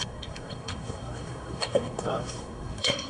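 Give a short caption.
Metal sockets and tools clinking in a plastic socket-set case as it is opened and handled.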